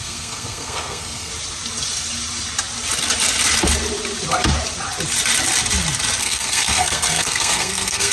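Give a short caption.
A clear plastic zipper storage bag is handled and pulled open, crinkling and rustling, with two sharp clicks along the way.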